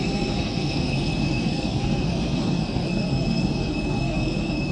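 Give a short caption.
Steady jet aircraft noise: a loud rumble with a constant high-pitched whine.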